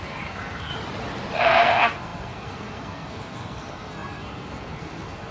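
A goat bleats once, about a second in, a single call about half a second long.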